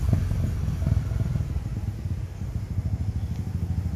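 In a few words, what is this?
motorcycle engine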